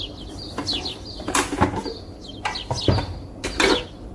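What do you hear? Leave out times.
A small bird chirping over and over, short falling chirps, while leaves rustle and knock as they are handled and pushed into a plastic food processor bowl. Several sharp knocks stand out.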